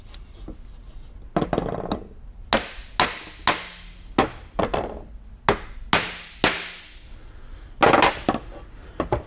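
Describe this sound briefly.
Mallet knocking wooden cross pieces into the through-tenon joints of a hardwood chair frame.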